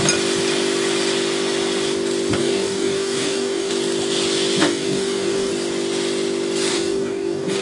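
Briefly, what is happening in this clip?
Grapes dropped onto the plates of an electric waffle iron with a few faint light taps.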